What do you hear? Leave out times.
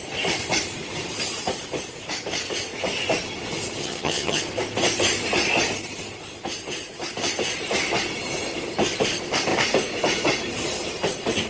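Container flatcars of a long freight train rolling past close by, wheels clattering over the rail joints.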